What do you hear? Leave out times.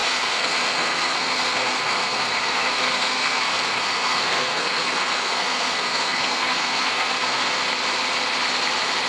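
Four-wheel-drive engine idling steadily, under a dense, unchanging hiss.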